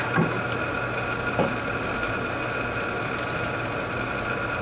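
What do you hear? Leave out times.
Steady low electrical hum and hiss of background room tone.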